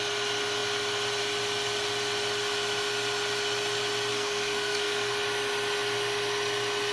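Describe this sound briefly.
Milling machine spindle running with a steady whine as an end mill cuts a flat along a pen cap under power feed.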